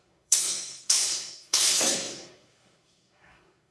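Steel longsword blades clashing three times in quick succession, about half a second apart, each clash ringing and dying away; the last rings longest.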